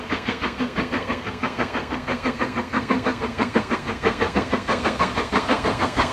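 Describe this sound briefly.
Steam locomotive approaching under power, its exhaust beats coming in a fast, even rhythm and growing steadily louder.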